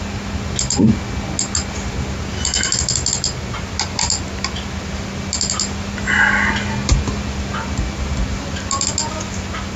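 Clicks from a computer mouse and keyboard in pairs and short groups, with a quick run of about a dozen clicks around two and a half seconds in, over a faint steady hum.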